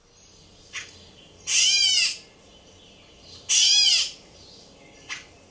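Recorded gray catbird mew calls: two cat-like meowing calls about two seconds apart, each about half a second long and rising then falling in pitch.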